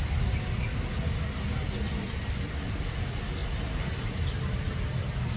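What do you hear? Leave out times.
Outdoor ambience: a steady low rumble.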